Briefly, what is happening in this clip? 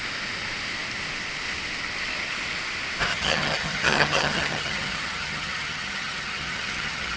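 Sea surf surging and washing over rocks, with wind on the microphone.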